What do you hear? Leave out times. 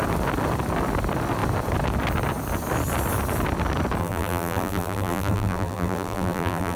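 Wind buffeting the phone microphone of a passenger riding on a moving motor scooter, with a steady low rumble of the scooter and road.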